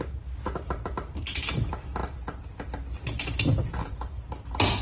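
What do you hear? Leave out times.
A long-handled torque wrench tightening the spline nut on a Yamaha jet pump drive shaft: scattered metallic ratcheting and clicks over a low steady hum.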